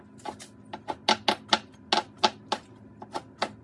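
A kitchen knife slicing wood ear mushroom into thin strips on a bamboo cutting board: a quick, even run of sharp taps of the blade on the board, about four a second.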